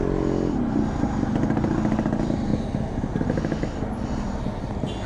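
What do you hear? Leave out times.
Motorcycle engine running steadily at close range, amid street traffic.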